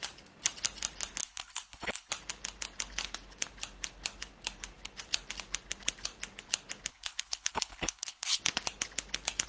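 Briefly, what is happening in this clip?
Scissors snipping rapidly close to the microphone.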